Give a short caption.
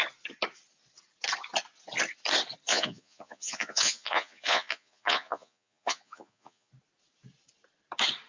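Sheets of paper being handled and shuffled.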